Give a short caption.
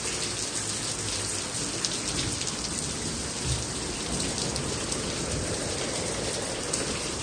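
Steady rain falling on a wet street and yard.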